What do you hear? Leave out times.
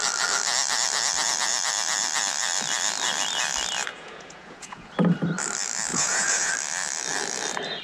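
A fly reel's click-pawl drag buzzing in bursts as a hooked Atlantic salmon pulls on the line.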